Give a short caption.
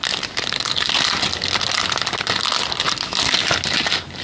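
Clear plastic packet crinkling as it is handled and turned over in the hands, a string of irregular crackles.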